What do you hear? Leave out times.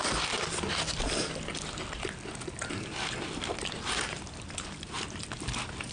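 Eating sounds: chewing, and meat and gristle on boiled sheep heads being torn apart by hand, with small clicks and scrapes.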